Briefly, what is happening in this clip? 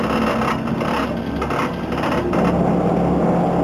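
Interior of a moving LAZ E301 trolleybus: the body and fittings creaking, rattling and grinding over the road.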